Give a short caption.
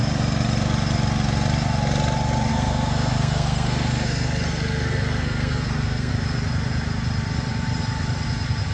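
Garden tractor engine running steadily under throttle as the tractor drives along a muddy trail.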